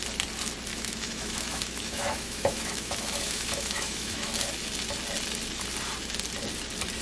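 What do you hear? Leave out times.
Breaded veggie chicken patties sizzling in hot oil in a nonstick skillet, fried alongside spinach and onions. A fork and a slotted spatula scrape and tap against the pan as the patties are turned.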